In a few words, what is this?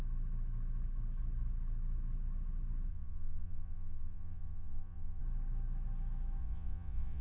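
car engine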